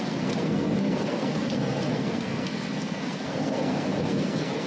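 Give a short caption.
Heavy rain falling steadily with thunder rumbling through it.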